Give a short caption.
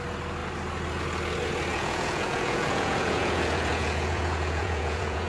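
12-valve Cummins inline-six turbo diesel idling steadily on its first start-up after installation, with a low, even running sound.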